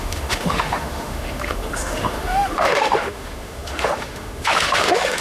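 River water splashing as a man wades in and scoops it over his face while bathing, with two louder splashes about two and a half and four and a half seconds in.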